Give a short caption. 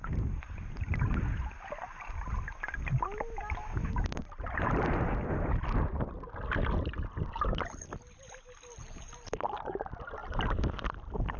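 Water sloshing and gurgling against a camera held in shallow water, dipping below and breaking the surface, with irregular knocks and splashes.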